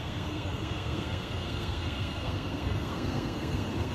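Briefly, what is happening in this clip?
London Underground train running along the platform: a loud, steady rumble with a faint high whine above it.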